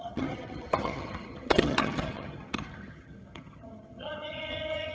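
Tennis balls struck by racquets and bouncing on an indoor court in a short exchange: a handful of sharp pops that echo in a large hall. From about four seconds in, a long held note with many overtones, like a sustained voice, is heard.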